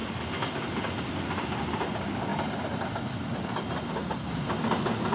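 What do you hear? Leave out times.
Freight train of empty flat wagons rolling past close by: a steady loud rumble with a fast clickety-clack of wheels over the rail joints.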